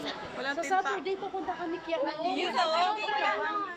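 Chatter: several people talking at once.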